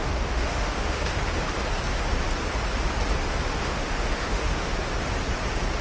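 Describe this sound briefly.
Thunderstorm rain falling steadily as an even hiss, with scattered fine drop ticks and a steady low rumble underneath.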